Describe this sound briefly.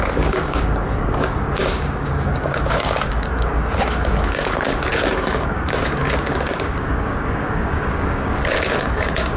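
Objects being rummaged through and handled in a trunk: irregular knocks, clacks and rustling as items are picked up, moved and set down, with a few sharper knocks standing out.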